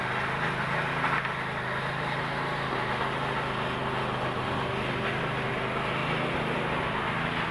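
A steady motor hum, even in pitch and level, with a low drone under a wider noise.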